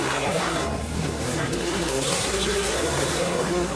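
Several trail motorcycles passing close one after another, their engines revving as they accelerate away, the pitch rising with each pull of the throttle.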